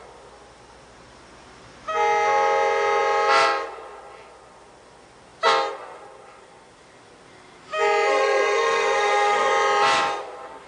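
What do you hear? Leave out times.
AEM-7 electric locomotive's air horn sounding a chord of several notes, blown again and again in long and short blasts as the train approaches a grade crossing: its crossing warning.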